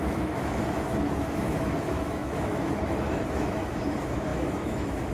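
MTR Island Line M-Train running underground, heard from inside the car: a steady, loud rumble of wheels on track with a constant drone.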